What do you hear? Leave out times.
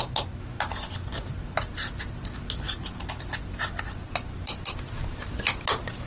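Pressed eyeshadow being crushed and scraped out of a plastic compact with a small tool: faint scratching and crunching of the powder.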